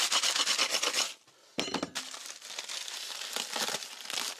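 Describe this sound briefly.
Packing material being handled and torn open: a few short rustles.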